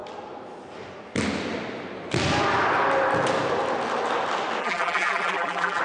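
Two loud thuds about a second apart as kendo fencers strike, with bamboo shinai hits and stamping footwork on a wooden hall floor, followed by sustained shouting (kiai) echoing through the large hall.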